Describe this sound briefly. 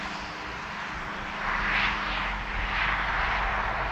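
Interstate highway traffic.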